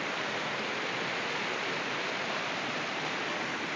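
Whitewater of a fast river rushing over rocks, a steady, even rush with no breaks.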